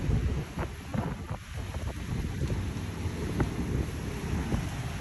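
Hurricane-force wind buffeting the phone's microphone in heavy rain: a steady low rumble of wind noise with rain hiss over it. A few sharp ticks sound about a second in and again past three seconds.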